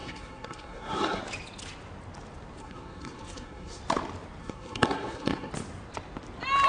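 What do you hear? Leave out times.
Tennis rally on a hard court.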